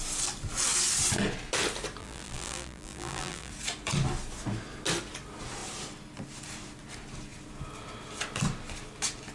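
Football trading cards handled on a tabletop: a scattering of sharp taps and clicks as cards are set down on the stacks, with a short rustle of cards sliding against each other about a second in.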